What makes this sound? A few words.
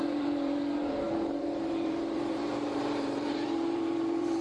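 boat engine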